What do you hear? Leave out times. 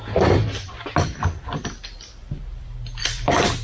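Woodworking clamps being handled and tightened on a steam-bent wooden frame held to a form.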